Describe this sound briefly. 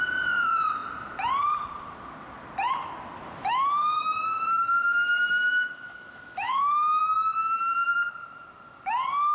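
A fire engine's siren sounding as it approaches.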